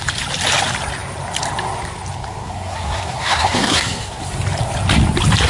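Water sloshing, with a few brief splashes over a low rumble.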